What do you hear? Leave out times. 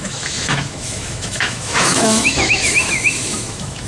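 A bird singing nearby.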